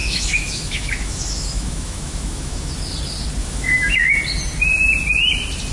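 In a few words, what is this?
bird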